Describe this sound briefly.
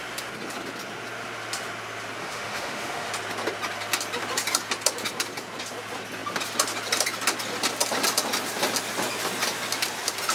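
Open carriages of a tourist road train rattling and clattering on the move, with road and traffic noise.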